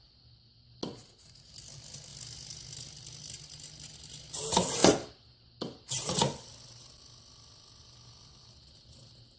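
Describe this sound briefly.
A silver-painted wooden 'useless box': its toggle switch is clicked on, and the motor-driven arm pushes up the lid and flicks the switch back off, with the lid clapping shut.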